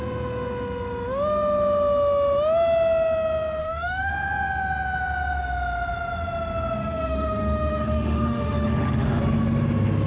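Fire engine siren sounding as the truck drives off. Its pitch steps up three times in quick succession, then slowly winds down. A low rumble grows near the end.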